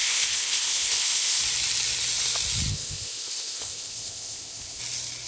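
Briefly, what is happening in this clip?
Seasoned burger patties sizzling on the grate of a small Weber charcoal kettle grill.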